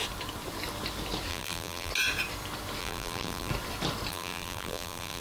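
Metal spoon clinking and scraping against a ceramic bowl while scooping rice, with a few separate clinks, the loudest about two seconds in.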